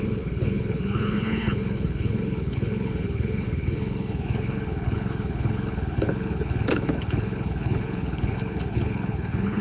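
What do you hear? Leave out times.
A vehicle engine idling steadily. Over it come a few sharp clicks and clanks of metal tools being handled.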